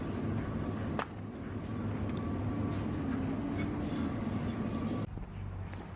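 Steady rumble and hum of supermarket background noise, with a faint steady whine. It changes abruptly about half a second in, and near the end drops to a quieter outdoor background.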